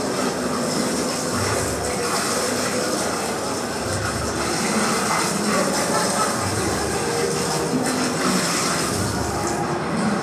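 Garden hose spraying water over a metal kart frame: a steady hiss of spray, with soft low rumbles coming and going.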